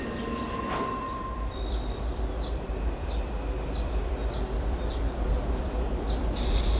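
Low, steady rumble of a Norfolk Southern freight train on the rails, growing slightly louder, with a bird chirping repeatedly over it.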